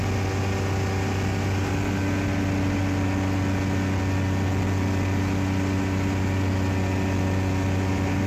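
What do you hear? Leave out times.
Kitfox Model 1 light aircraft's engine and propeller running steadily in flight, heard from inside the cockpit, with an even engine note that does not change.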